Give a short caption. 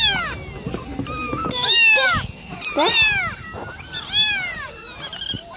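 Ginger kittens meowing.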